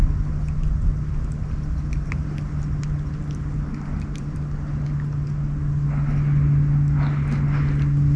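Small clicks, knocks and rustles of handling in a small jon boat, over a steady low hum, with a patch of louder rustling near the end.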